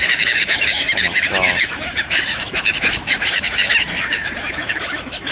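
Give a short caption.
A flock of feral pigeons and gulls mobbing for food, the gulls squawking without a break over the flutter and clatter of many wingbeats.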